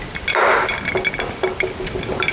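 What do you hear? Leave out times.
A drink being sipped through a straw from a jar: faint sucking.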